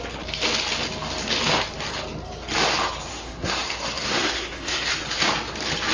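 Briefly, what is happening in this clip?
Plastic film and a cardboard box being cut, pulled off and crumpled, rustling and crinkling in repeated swishes.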